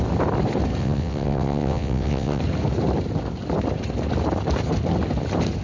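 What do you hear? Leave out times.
Yamaha XG250 Tricker motorcycle's single-cylinder engine running as it rides a bumpy dirt trail, with wind buffeting the microphone and frequent knocks and rattles from the rough ground.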